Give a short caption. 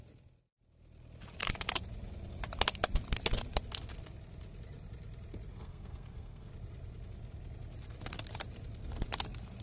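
Plastic toy vehicles cracking and snapping under a car tyre on asphalt, in several separate bursts of sharp crunching cracks. Between the bursts a car engine runs low and steady.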